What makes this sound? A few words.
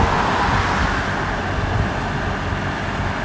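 car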